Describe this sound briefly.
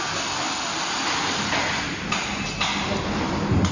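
Rustling and handling noise as hands pull wiring through an electric scooter's stem, with a few light knocks over a steady hiss.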